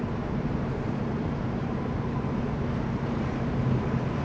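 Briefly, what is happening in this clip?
New York City Subway trains running on elevated track some way off: a steady rumble with a low hum.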